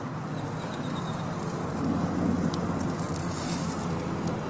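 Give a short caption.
Steak pieces sizzling on a gas grill's grate, a steady crackling hiss, with an occasional light click of metal tongs.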